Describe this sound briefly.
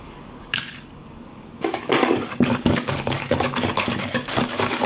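Wire whisk beating cake batter by hand in a plastic mixing bowl.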